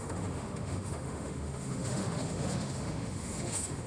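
Car cabin noise while riding along: a steady low rumble of engine and tyres on the road, with one brief click near the end.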